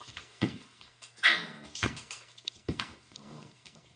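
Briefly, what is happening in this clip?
A Czechoslovakian wolfdog puppy and an adult Saarloos wolfdog vocalising in play.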